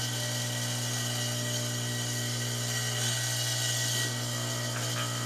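Small electric power tool at a jeweler's bench running at a steady speed: an even motor whir with a strong low hum that holds constant throughout.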